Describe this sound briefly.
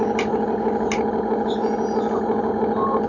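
Radio-controlled construction machine's motor whining steadily at one pitch.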